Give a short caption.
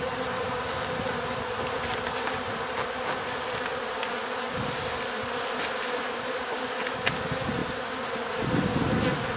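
A honey bee swarm buzzing steadily, a dense hum of many bees disturbed as they are handled out of a wall cavity, with a couple of brief bumps from the handling.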